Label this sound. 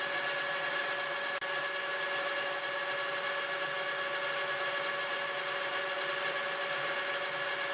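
lathe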